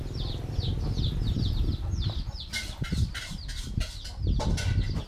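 Birds cheeping rapidly, a steady run of short high peeps a few times a second, over a low rumble. Between about three and five seconds in, chopsticks and a spoon click against a noodle bowl.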